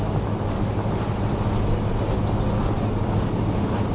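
Steady low hum and rumble with no distinct events.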